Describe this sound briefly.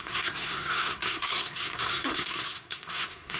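Glossy photo cards and their paper band being handled: a run of short, crisp rustles and scrapes of card and paper.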